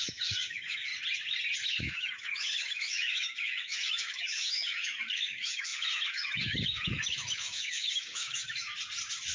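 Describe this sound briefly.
A large flock of budgerigars chattering and chirping together in a dense, continuous warble.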